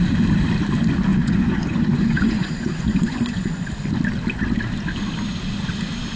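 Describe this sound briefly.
Scuba diver breathing through a regulator underwater.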